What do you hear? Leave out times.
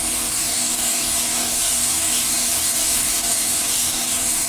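Paint spray gun spraying primer: a steady hiss that holds unchanged, with a faint steady hum underneath.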